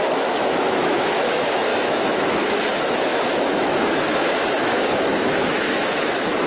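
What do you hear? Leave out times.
A TLK express of passenger coaches hauled by an EU07 electric locomotive running past the platform at speed.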